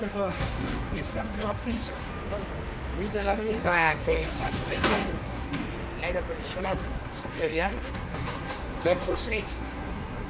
The general ambiance of Lexington Avenue in Manhattan, NYC. Sound of cars, workers, and people walking by.